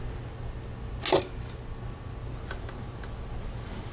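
A single sharp mechanical click about a second in, then a fainter click just after and a few faint ticks, over a low steady room hum.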